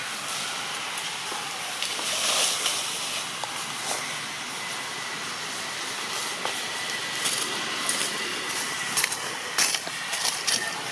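Steady, even hiss of outdoor forest background, with a faint thin high tone held through most of it. Scattered sharp clicks and crackles, more frequent in the second half.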